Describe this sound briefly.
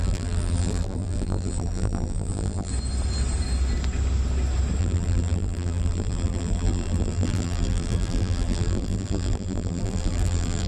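Steady low rumble of a moving vehicle: engine and tyre noise on a paved road, continuous throughout.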